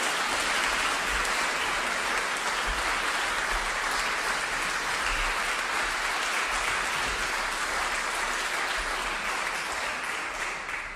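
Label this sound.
audience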